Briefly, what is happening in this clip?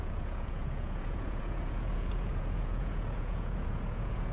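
Wind buffeting the microphone: a steady low rumble with a broad hiss over it.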